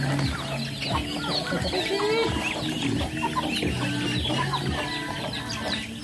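A flock of chickens clucking as they crowd around scattered feed, with chicks peeping in many quick, high, falling chirps.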